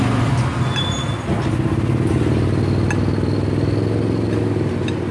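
A motor vehicle engine running steadily, a low hum that fades near the end, with a few light clinks of a spoon and fork against a ceramic bowl.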